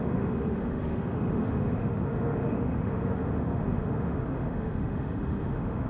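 Steady low outdoor rumble with a faint hum, even in level throughout.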